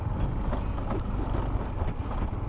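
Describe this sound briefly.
Yamaha Aerox 155 scooter's single-cylinder engine running steadily under way, over a continuous rush of wind and road noise.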